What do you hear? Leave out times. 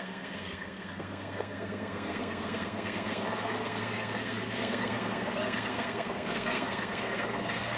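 Heritage diesel locomotive at work.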